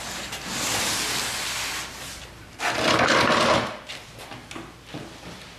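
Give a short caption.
A cardboard shipping box being opened and handled: tape pulled, cardboard rustling and scraping, and a few light knocks.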